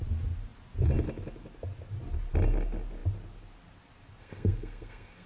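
Handling noise from a corded karaoke microphone: about four dull low thumps and rumbles as the mic is gripped and shifted on its stand.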